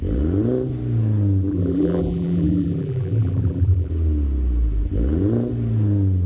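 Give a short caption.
Mini Cooper S turbocharged four-cylinder heard at the tailpipes of an aftermarket cat-back active exhaust with carbon-fibre twin tips.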